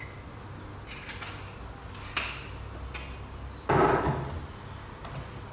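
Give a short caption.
Kitchen drawer being pulled open and pushed shut, a run of sliding and knocking with utensils rattling.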